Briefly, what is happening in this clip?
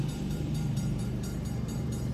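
Electric streetcar rolling through a grade crossing.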